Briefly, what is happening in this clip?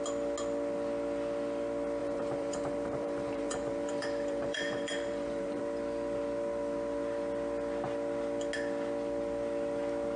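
Metal fork tapping and scraping against a glass dish while mashing boiled potatoes.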